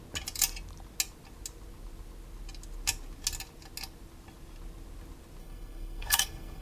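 Small metal clicks and taps of an Allen key against a screw and the metal hull parts of a die-cast model kit, a few scattered ticks with a louder double click near the end, as the key is worked into a hard-to-reach screw.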